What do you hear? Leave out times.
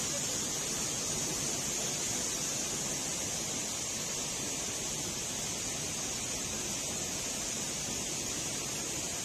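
River water rushing steadily through a narrow rock gorge: a continuous, even noise with no breaks, and a steady high hiss over it.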